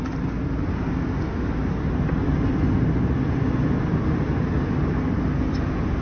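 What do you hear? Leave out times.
Inside a moving car: steady engine and road hum.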